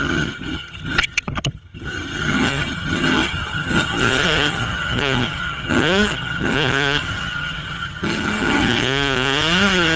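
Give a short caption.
Yamaha YZ125 two-stroke single-cylinder dirt bike engine revving up and down repeatedly as it races over rough off-road terrain, heard close up from on the bike.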